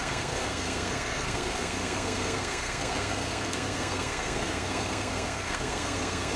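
TIG welding arc on steel tubing, a steady hiss and buzz with a low hum underneath, cutting off abruptly at the very end as the arc is stopped.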